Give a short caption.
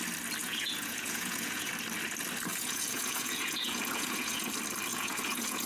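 Aquarium water siphoning through a JBL AquaEx gravel cleaner's hose and running into a bucket: a steady stream of running water that grows slowly louder.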